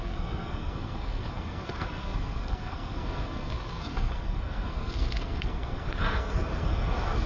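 Wind buffeting a bike-mounted camera's microphone on a fast road-bike descent, with tyre rumble on rough, patched tarmac. It grows louder in the second half as speed builds, with a few sharp clicks or knocks near the end.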